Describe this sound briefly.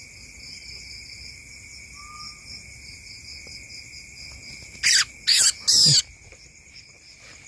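Steady night chorus of crickets and other insects: several high, continuous, pulsing tones layered together.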